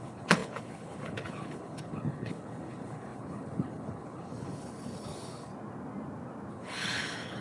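Steady city rooftop background hum, with a sharp slap about half a second in as a rolled yoga mat is thrown down and unrolled on the roof, followed by a few softer knocks. Near the end comes a breathy exhale.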